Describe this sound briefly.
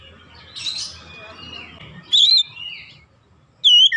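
Oriental magpie-robin singing.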